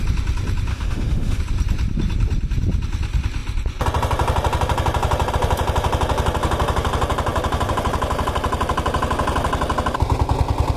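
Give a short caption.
Single-cylinder diesel engine of a walk-behind power tiller chugging with fast, even firing knocks while its rotary tiller works the soil.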